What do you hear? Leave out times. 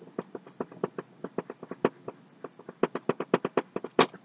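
Paintbrush making quick, short strokes on a stretched canvas.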